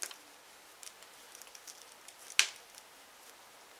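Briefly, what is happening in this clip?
Size 5 mm metal circular knitting needles clicking and tapping against each other as stitches are knitted: faint, irregular clicks.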